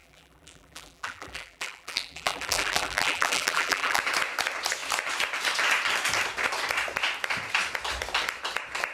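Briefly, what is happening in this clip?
Large sheets of paper being torn and crumpled.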